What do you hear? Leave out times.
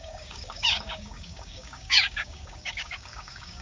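Spiny babbler calls: a few sharp, steeply falling notes.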